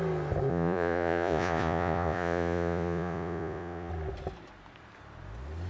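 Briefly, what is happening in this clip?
BMW M340i's B58 turbocharged inline-six revving hard through a Fi Exhaust valvetronic catback with the exhaust valves open: a string of loud free-revving blips, each rising sharply and dropping back. Later comes a longer pull that levels off into a steady drone.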